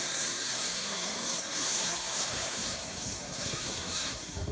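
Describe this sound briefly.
Several small 50cc youth dirt bikes riding together, their engines revving up and down as they accelerate and slow through the corners, the pitch constantly rising and falling.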